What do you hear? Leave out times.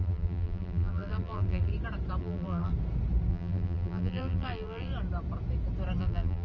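Steady low road and engine rumble of a car driving through a road tunnel, heard from inside the cabin, with people talking at intervals.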